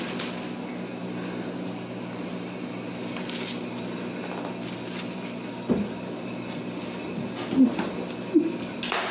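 Ragdoll kittens playing on a wooden floor: scattered taps and clicks of paws, claws and a wand toy, growing busier in the last few seconds, over a steady low hum.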